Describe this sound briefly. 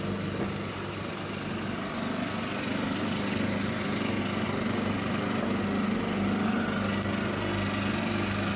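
Refrigerant recovery machine running with a steady low hum as it draws the refrigerant charge out of the refrigeration system.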